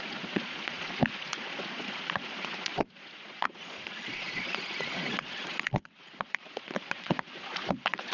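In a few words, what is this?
rain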